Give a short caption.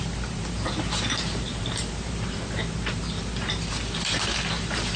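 Close-up chewing of a foil-wrapped cheeseburger.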